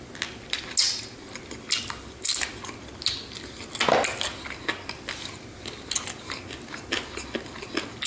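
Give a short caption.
Close-miked biting and chewing of sauced, fried chicken wings: crisp skin crunching and wet chewing in irregular bites.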